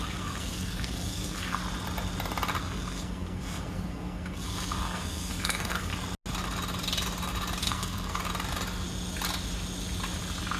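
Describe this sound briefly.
Handheld battery-powered milk frother running in a glass cup of matcha, a faint steady whir with light swishing of the liquid as it whisks the tea to a froth.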